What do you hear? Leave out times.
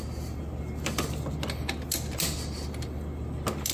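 Ratchet wrench clicking in short, irregular spurts, with metal tool parts clinking, as a fuel injector puller is turned on the engine. A steady low hum runs underneath.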